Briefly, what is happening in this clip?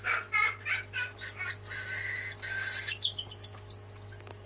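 Young cockatiels chirping and begging while being hand-fed formula from a syringe: a quick run of short chirps.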